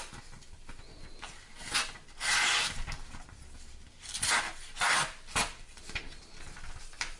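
Damascus sheepsfoot blade of a slip-joint folding knife slicing through magazine paper: several short, scratchy cutting strokes, one longer at about two and a half seconds, with paper rustling between them.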